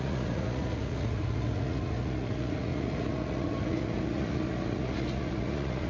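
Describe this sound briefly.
A NovaBus LFX city bus with a Cummins ISL9 diesel, heard from inside the passenger cabin while the bus is under way: a steady engine hum over road and tyre noise.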